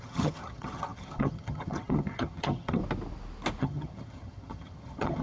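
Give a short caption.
Plastic boot side trim panel of a Nissan Qashqai being pressed and knocked back into place by hand: scattered clicks and knocks.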